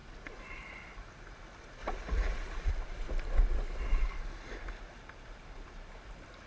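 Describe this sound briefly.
Kayak running down a shallow creek riffle: steady rushing water with paddle strokes splashing.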